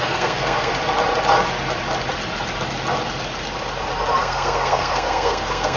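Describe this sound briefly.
N gauge model train running on the layout's track: a model ED19 electric locomotive hauling TOMIX Wamufu 100 freight wagons, its wheels and motor making a steady running noise.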